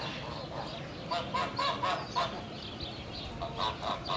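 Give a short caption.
A flock of domestic geese honking over and over, many calls overlapping.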